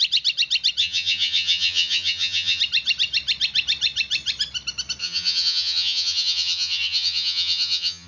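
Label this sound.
songbird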